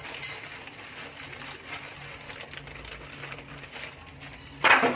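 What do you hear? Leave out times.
Coarse rock salt poured into an empty stainless steel pot, the grains rattling on the metal, with a few louder knocks and clatters of handling.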